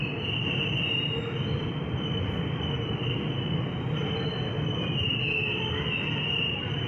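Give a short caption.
Passenger train coach rolling slowly through a station, its steel wheels squealing on the rails in a high, wavering tone over a steady running rumble, heard from the open coach doorway.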